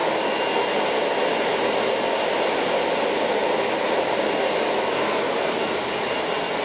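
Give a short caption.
Vibrating sieve powder-handling equipment running: a steady, loud rushing noise with a faint high whistle.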